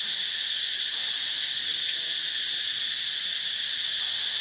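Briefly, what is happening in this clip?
Steady insect chorus, an unbroken high-pitched buzzing and trilling in several layers.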